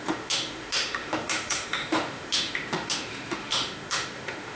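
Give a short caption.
A child beatboxing.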